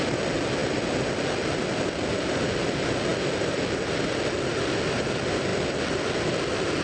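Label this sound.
creek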